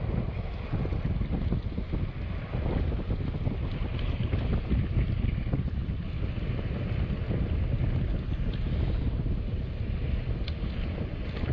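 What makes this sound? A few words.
wind noise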